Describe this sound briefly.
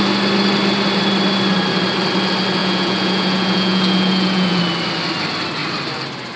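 Mobile crane's engine running at raised revs.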